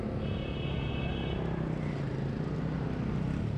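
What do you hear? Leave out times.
Steady road traffic noise: motor vehicles running close by with a heavy low rumble.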